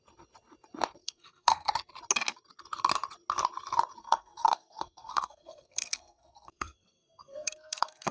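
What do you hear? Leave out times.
Close-miked crunching and chewing of pieces of unglazed terracotta clay pot, with many sharp, irregular crunches as the brittle clay is bitten and ground between the teeth.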